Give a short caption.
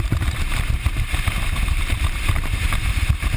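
Aluminium bass boat running under power across choppy water: a steady, heavy rumble of wind buffeting the bow-mounted camera, mixed with the hull's rush through the chop and the outboard motor underneath.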